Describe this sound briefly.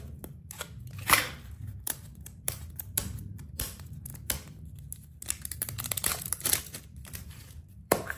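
Hands handling plastic surprise eggs and candy packaging: wrappers crinkling and tearing, with many small plastic clicks and taps.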